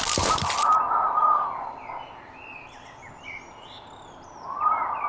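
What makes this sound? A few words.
birds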